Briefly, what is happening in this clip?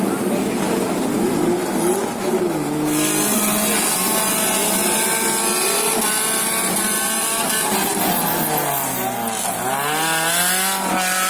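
Off-road 4x4 engines revving hard while working through mud, the pitch swinging up and down again and again.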